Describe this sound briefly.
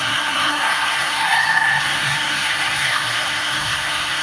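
Air-cooled CNC router spindle running at high speed with a steady whine while its bit carves lettering into a wooden cylinder turning on a rotary axis, the cutting noise over the whine.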